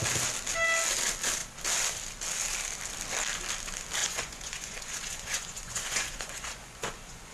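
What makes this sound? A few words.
plastic bag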